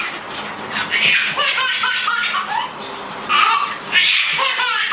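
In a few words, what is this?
baby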